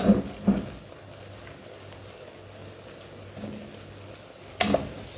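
Wooden spoon stirring chickpeas, meat and spices in a cooking pot, with a few short knocks against the pot, two close together near the end, over a faint steady background.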